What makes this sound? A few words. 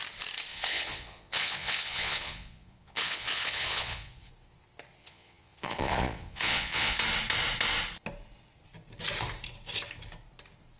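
impact driver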